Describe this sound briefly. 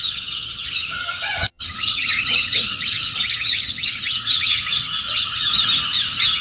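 Dense, steady dawn chorus of tropical forest wildlife: many overlapping rapid chirps and trills from frogs, insects and birds calling together.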